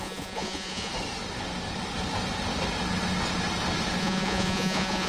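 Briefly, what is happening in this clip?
An EF64 electric locomotive hauling a Mani 50 van passes through a station, a steady low hum under a running rumble of wheels on rails.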